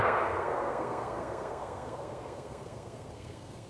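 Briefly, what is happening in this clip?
Four gunshots.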